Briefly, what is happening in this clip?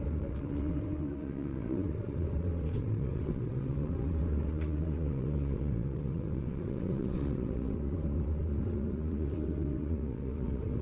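LiAZ-5293.60 city bus running, heard from inside: steady low engine and drivetrain noise.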